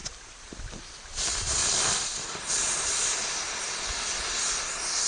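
Keller jumping spinner (Springkreisel) firework hissing as its charge burns, starting about a second in and loudest soon after. It stays lying on the ground pouring out smoke instead of spinning and jumping: a failed spinner.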